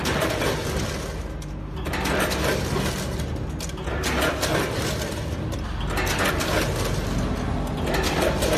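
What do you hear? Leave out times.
Multihead weigher running with potato chips: bursts of chips rustling and clattering through the stainless steel hoppers.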